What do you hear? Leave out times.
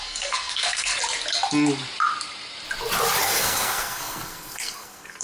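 Bathwater dripping and lapping.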